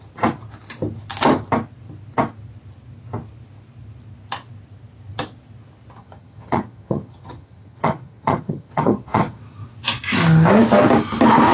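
Irregular small clicks, taps and knocks of craft materials and tools being handled on a work table, followed about nine and a half seconds in by a denser, louder stretch of rustling and knocking.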